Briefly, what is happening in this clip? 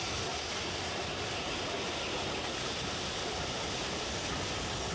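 BR Standard Class 5 4-6-0 steam locomotive working a passenger train.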